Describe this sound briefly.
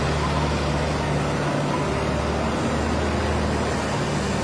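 Heavy diesel earthmoving machinery, chiefly a long-reach excavator, running steadily as it digs and loads, its engine note shifting a little now and then.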